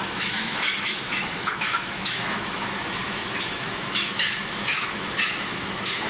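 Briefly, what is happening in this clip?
Chocolate depositing machinery running.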